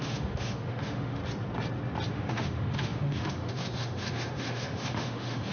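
Stiff-bristled coil brush scrubbing a dust-clogged freezer condenser coil, bristles rasping across the fins in quick repeated strokes, about two to three a second.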